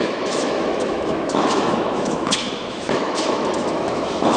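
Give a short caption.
Tennis rally in an indoor hall.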